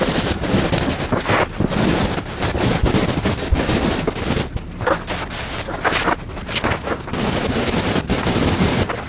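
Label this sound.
paint roller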